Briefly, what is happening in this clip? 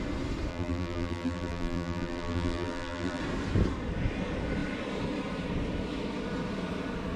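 Steady vehicle engine and road rumble, with a couple of brief knocks.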